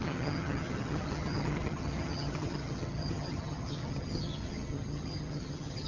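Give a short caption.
Calico cat purring steadily, a low fluttering rumble, with faint insects chirping in the background.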